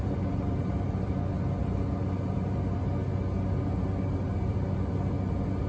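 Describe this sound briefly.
Small propeller aircraft's engine droning loudly and steadily, heard from inside the passenger cabin.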